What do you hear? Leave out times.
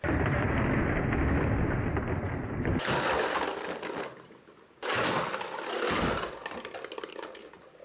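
Repeated crashes and clatter of hollow plastic jack-o'-lantern buckets as a toy car smashes into them and sends them tumbling, in several loud bouts.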